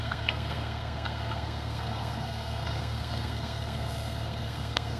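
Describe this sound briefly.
A vehicle engine idling steadily with a low hum, with a few short knocks and clinks.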